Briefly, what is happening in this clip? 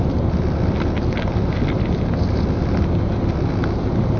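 Cats chewing dry cat food from a plastic tray, scattered small crunching clicks, over a steady low rumble.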